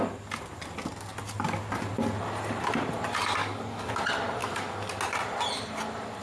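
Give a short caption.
Plastic housing of an electric iron and hand tools handled on a wooden bench as the iron is taken apart: irregular clicks and light knocks.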